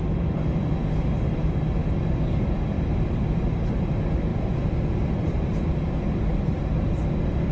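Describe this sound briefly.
Airbus A321 engine and cabin noise heard from inside the passenger cabin: a steady drone with a low hum underneath, holding level throughout.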